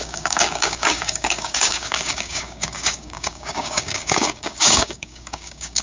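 Crinkly gift wrapping being handled and pulled open, crackling and rustling in irregular bursts, with one louder rustle about four and a half seconds in.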